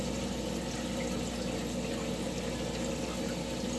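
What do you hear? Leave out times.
Aquarium water circulation: a steady pouring and trickling of water with a low, constant pump hum underneath.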